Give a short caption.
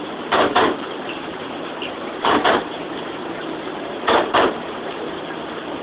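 Wall-mounted air conditioner's automatic filter-cleaning mechanism.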